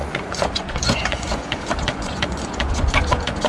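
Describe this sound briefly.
Socket ratchet clicking as the old spark plug is worked loose from the cylinder head.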